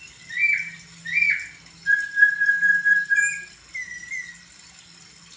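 A caged poksay (laughingthrush) singing loud whistled notes: two short notes, then a long steady whistle held for about a second and a half, then a few softer notes that die away about four and a half seconds in.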